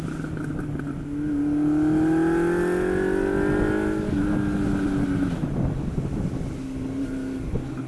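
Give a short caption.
1992 Honda CB750 Nighthawk's air-cooled inline-four, run through the stock exhaust with the mufflers removed.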